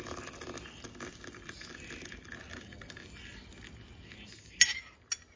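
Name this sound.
kettle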